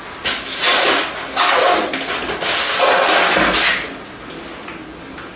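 Small plastic parts, such as battery terminal caps or fittings, being picked up and handled by hand. They clatter and rustle in a run of bursts over about three and a half seconds, then stop.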